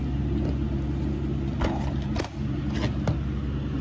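Clicks and taps of a plastic DVD case being picked up and handled, four or so, the loudest about two and a half seconds in, over a steady low hum.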